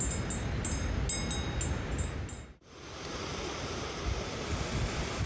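Metal bell on a yak's collar clinking repeatedly with a high ringing tone, over a steady rumble of wind on the microphone. The clinking stops about two and a half seconds in, leaving only the wind rumble.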